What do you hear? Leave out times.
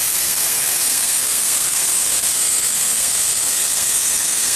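CNC plasma cutter torch cutting 2.5 mm 316 stainless steel sheet.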